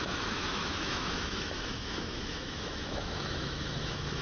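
Perlite pouring from a bag into a plastic tub of coconut coir: a steady rushing hiss of light granules.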